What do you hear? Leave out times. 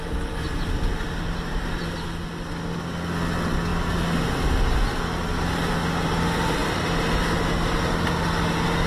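Kubota DC-70 combine harvester's diesel engine running steadily as the machine travels on its tracks, a steady engine hum under broad mechanical noise.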